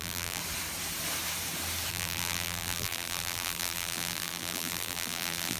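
Wind buffeting the microphone outdoors on a snowy slope: a steady low rumble under a constant rushing hiss.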